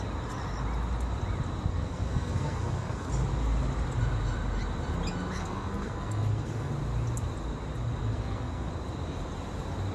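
Steady low outdoor rumble with a thin high whine running under it, and a few faint bird calls.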